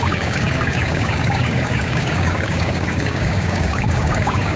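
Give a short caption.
Shallow, rocky creek flowing over stones, a steady babbling and trickling wash.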